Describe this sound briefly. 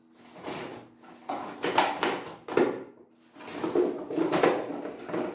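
Packing noises.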